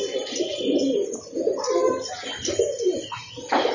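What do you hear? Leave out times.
A flock of domestic pigeons cooing, several birds calling over and over with overlapping calls, and a couple of short noises in between.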